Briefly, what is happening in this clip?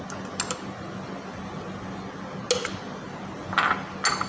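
Metal fork clinking and scraping against a clear plastic container of aloe vera gel.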